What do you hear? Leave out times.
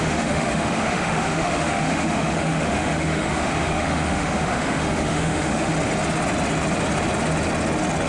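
Sikorsky UH-60 Black Hawk helicopter running on the ground with its rotors turning: steady turbine whine and rotor noise, unchanging in loudness.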